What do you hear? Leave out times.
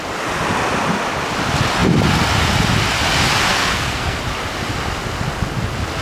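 Small waves breaking and washing up a sandy beach, the surf swelling and fading several times, with wind gusting against the microphone.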